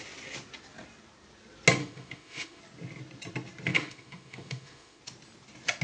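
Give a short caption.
Combination pliers tightening a nut on a bolt through a metal bracket on a plastic ice box.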